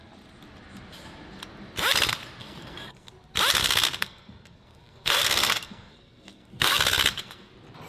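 Impact wrench hammering socket head cap screws tight into a steel flange, in four short bursts of rapid rattling hammering about a second and a half apart.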